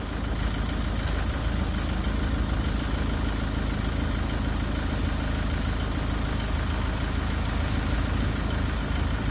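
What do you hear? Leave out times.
A steady engine running at idle, unchanging throughout.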